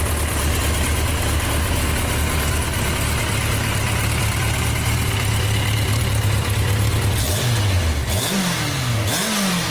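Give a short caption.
Yamaha Diversion 900's air-cooled inline-four engine idling steadily.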